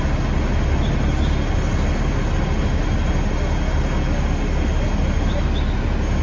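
Hong Kong double-decker tram running along its street rails: a steady low rumble of wheels on track and traction motors.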